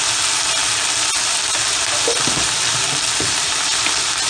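Sliced onions frying in sunflower oil in a non-stick pan, a steady sizzling hiss as they soften, with a few faint clicks.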